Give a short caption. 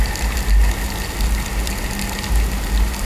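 Underwater ambience picked up through a camera housing.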